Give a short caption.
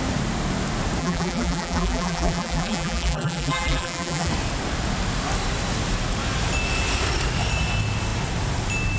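Steady road traffic beneath an elevated highway: cars and motorcycles passing on a wet road.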